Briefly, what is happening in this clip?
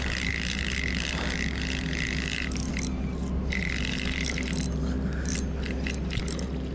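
Steady rush of water pouring over a dam, with a fishing reel being cranked as a hooked fish is brought in.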